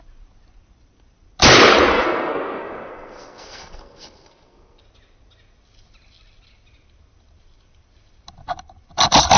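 A single gunshot about one and a half seconds in, its echo fading over a second and a half or so. Near the end comes a quick run of several loud knocks.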